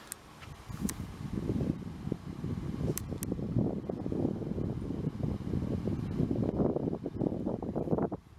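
Wind buffeting the microphone: a loud, gusty low rumble that builds about a second in and drops away near the end.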